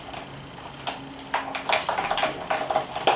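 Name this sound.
food handling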